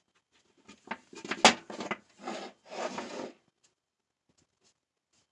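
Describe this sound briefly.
Handling noise from a hose and its metal elbow fitting.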